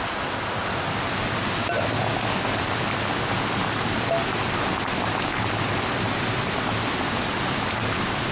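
Water boiling hard in a camping pot on a gas stove: a steady hiss with bubbling, and a few light clinks and pops, the sharpest about two seconds in.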